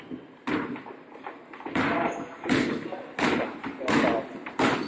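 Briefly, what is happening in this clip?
Basketball being dribbled on a wooden gym floor.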